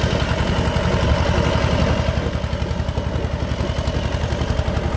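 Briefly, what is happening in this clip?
Walk-behind power tiller's small engine running steadily while tilling a wet paddy field, its firing beat dense and even.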